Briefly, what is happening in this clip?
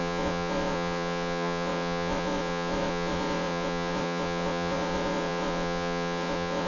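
Steady electrical mains hum in the audio feed: several unchanging tones over a constant low buzz.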